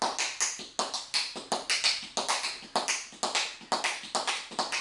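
Tap shoes striking a concrete floor in a tap-dance paradiddle (heel, toe, toe, heel, heel, toe, toe, heel): a quick, steady run of sharp taps, about four or five a second.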